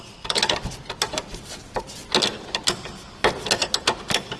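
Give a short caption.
Sharp metal clicks, irregular and often in quick runs, of a ratcheting wrench turning the top nut of a Fiat Bravo's anti-roll bar drop link while an Allen key holds the ball stud from turning.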